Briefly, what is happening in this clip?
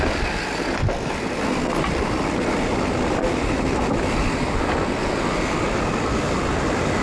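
Mountain bike riding a dirt trail: a steady rush of wind and tyre noise.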